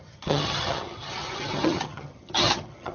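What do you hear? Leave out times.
Cordless drill-driver backing Phillips screws out of a dryer's sheet-metal frame: several short runs of the motor with a high whine, with small clicks between them as each screw comes out.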